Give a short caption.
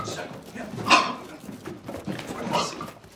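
A domestic pig squealing and grunting in about four loud bursts.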